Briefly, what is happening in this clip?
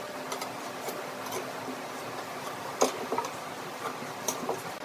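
Irregular light knocks and taps as curved wooden chair blanks and a steel rule are handled and set down on a wooden workbench, over a faint steady hum.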